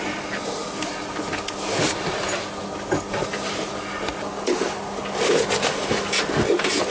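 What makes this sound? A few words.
power tool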